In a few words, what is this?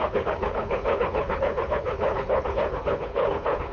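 steam locomotive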